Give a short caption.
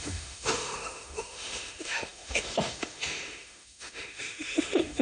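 A dog bounding through deep snow, with soft scattered crunching and plowing of the snow and a few short vocal sounds from the dog.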